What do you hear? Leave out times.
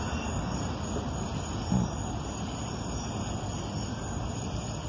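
Crickets chirping in a steady high trill.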